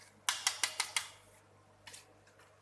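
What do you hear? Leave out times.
A packet of dry yeast being shaken and tapped empty over flour in a steel bowl.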